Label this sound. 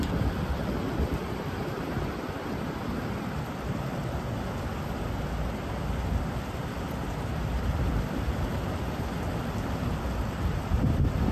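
rain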